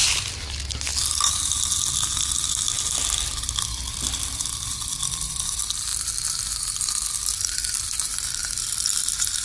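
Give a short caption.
Pop Rocks popping candy crackling inside an open mouth close to the microphone: a dense, fine fizz of tiny pops.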